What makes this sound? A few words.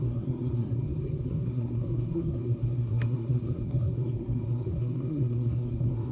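hum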